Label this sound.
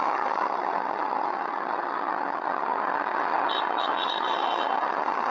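road traffic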